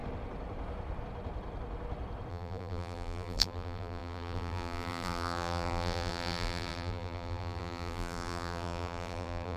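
Road traffic: a steady low engine rumble, with a vehicle passing from about four and a half to six and a half seconds in. A single sharp click about three and a half seconds in.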